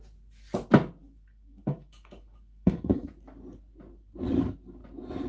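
A geometric wire lamp shade being set down and handled on a tabletop: a few sharp knocks and clicks, the loudest about half a second in, then a stretch of scraping and rustling as it is shifted and adjusted.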